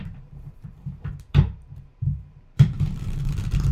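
A tarot deck being shuffled by hand: the cards rustle and slap together in irregular bursts over dull low knocks, with the sharpest slap nearly three seconds in and a dense rustle after it.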